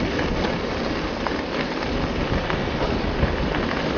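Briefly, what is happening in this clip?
Wind buffeting the microphone of a handlebar-mounted camera on a moving bicycle, with the rush of tyres rolling over a gravel track.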